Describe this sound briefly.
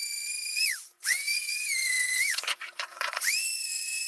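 Dremel rotary tool with a small grinding stone whining at high speed as it grinds the inner lip out of a PVC pipe fitting, its pitch dipping and recovering as it is pressed into the plastic.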